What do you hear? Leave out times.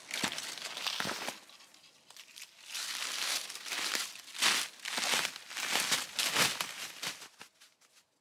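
Crinkling of plastic flagging tape being tied around a tree.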